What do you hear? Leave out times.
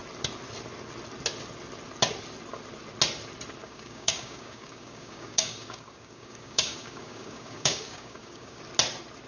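Fried milkfish simmering in vinegar sauce in a wok, with a steady low sizzle.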